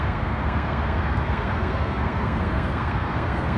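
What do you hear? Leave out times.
Steady low rumble of a BMW F800GS parallel-twin motorcycle ridden at low speed, heard from some way off, with no clear engine note standing out.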